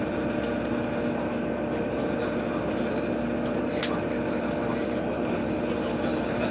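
Steady mechanical hum of a train, several even tones over a low rumble, with a single sharp click about four seconds in.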